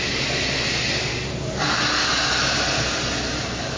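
A person breathing deeply through the nose: one slow breath in, then a louder breath out starting about two seconds in and fading away.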